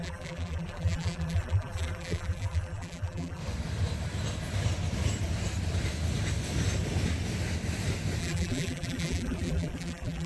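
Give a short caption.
Loaded coal hopper cars of a freight train rolling past: a steady deep rumble of steel wheels on rail, with faint clicking.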